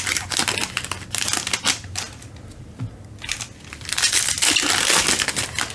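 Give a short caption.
Foil trading card pack wrappers crinkling and tearing as packs are ripped open, with the cards inside rustling as they are handled, in irregular bursts with short pauses.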